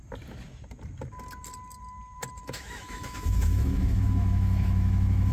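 2009 Jeep Commander engine cranking and catching about three seconds in, then running at a steady idle. Before it there are a few light clicks and a steady high tone.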